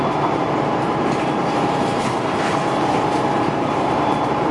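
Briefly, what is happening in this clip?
Articulated city bus heard from inside the cabin.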